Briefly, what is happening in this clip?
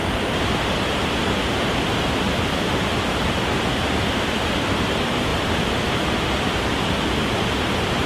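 Waterfall spilling over wide, low rock ledges: a steady, even rush of falling water that does not change.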